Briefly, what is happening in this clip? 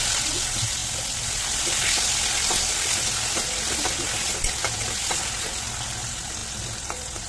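Potato chunks frying in hot oil with fennel and cumin seeds, sizzling.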